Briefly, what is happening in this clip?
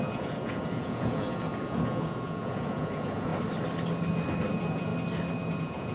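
Montpellier line 1 tram in motion: the steady whine of its electric drive at several pitches over constant running noise.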